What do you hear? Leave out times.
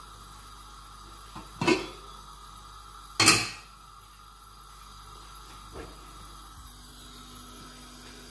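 Lemons being cut on a wooden board and squeezed by hand into a ceramic bowl: small clicks and the drip of juice.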